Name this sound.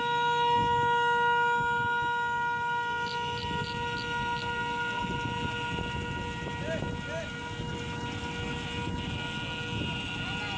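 scooter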